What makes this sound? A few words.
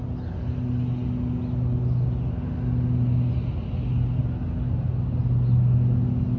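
motor hum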